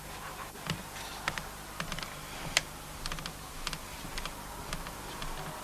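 Typing on a computer keyboard: irregular clicking keystrokes, a few a second, over a steady low hum.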